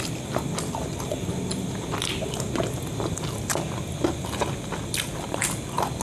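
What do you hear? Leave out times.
Close-up chewing of a KFC crispy chicken burger.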